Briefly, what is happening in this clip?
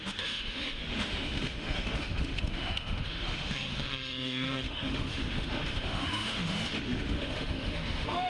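Enduro dirt-bike engines revving and blipping up and down, loud and continuous, as the bikes are worked over a tyre obstacle.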